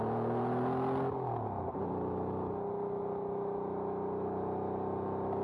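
Air-cooled 3.6-litre flat-six of a 1992 Porsche 911 Carrera 2, heard from inside the cabin while driving. The engine note rises under acceleration, drops briefly about a second in at an upshift, then pulls again with a slowly rising pitch.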